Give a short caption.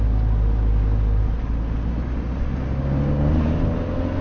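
Toyota 86's 2.0-litre flat-four engine under way, its revs rising and falling several times.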